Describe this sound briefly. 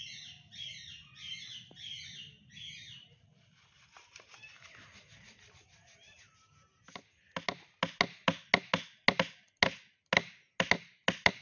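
Hand chisel being struck over and over while carving curved grooves into a wooden bed panel.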